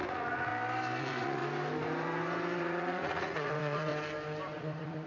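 Several race car engines at full throttle accelerating through the corner at close range, their notes overlapping and rising in pitch. About three seconds in, one engine's note drops sharply at an upshift and then climbs again.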